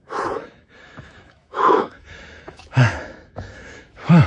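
A man breathing hard, with four heavy out-breaths about a second apart, the last two voiced and falling in pitch like a groan. He is winded from a long stair climb.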